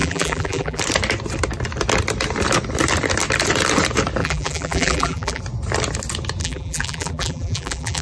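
Clear plastic bag crinkling and crackling in the hands as it is worked open, a taped-up bag being pulled off a small boxed device. Irregular sharp clicks and rustles run on with no steady rhythm.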